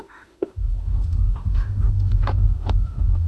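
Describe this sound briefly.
Pieces of baked clay pot crunched and chewed in the mouth.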